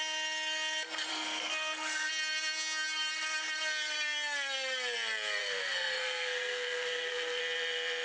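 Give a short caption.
Makita XMT04 18V brushless cordless oscillating multi-tool running and cutting into a board, a loud steady buzz.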